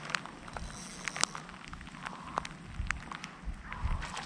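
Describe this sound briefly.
Light rain: raindrops ticking irregularly and scattered over a faint steady hiss.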